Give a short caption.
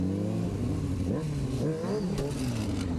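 Sport-bike engine surging up and down unevenly as the bike slides out on wet pavement in a low-side crash.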